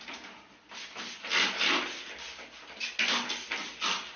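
Hand trigger spray bottle misting water onto a rolled-out sheet of dough, several short hissing squirts.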